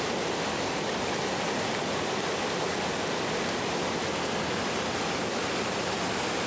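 Whitewater rapids of the Tallulah River: a loud, steady rush of water that does not let up.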